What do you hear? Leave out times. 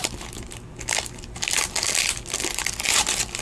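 Foil trading-card pack wrappers being torn open and crinkled by hand. The crackling comes in irregular spurts that come and go.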